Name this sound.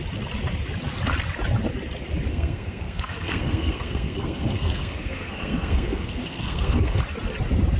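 wind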